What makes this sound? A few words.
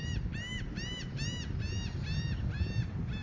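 gull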